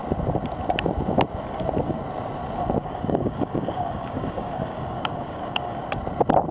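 Wind buffeting the camera microphone: a steady, rumbling rush with scattered short clicks and knocks.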